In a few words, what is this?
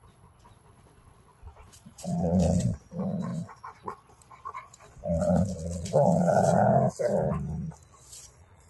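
dog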